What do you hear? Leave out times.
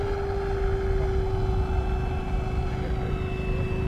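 Electric FMS F4U Corsair RC model in flight.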